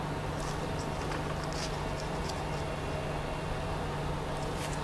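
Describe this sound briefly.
Steady low hum with a few faint light clicks from handling a plastic bucket and its cable.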